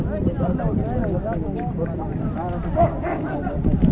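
Crowd of men talking and calling at once, indistinct and overlapping, as a steady background babble.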